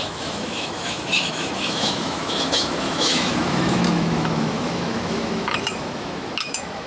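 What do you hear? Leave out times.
Metal spatula scraping and stirring in a wok in irregular rasping strokes.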